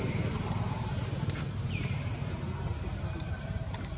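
Outdoor ambience: a steady low rumble, with two short falling chirps about two seconds apart and a few faint clicks.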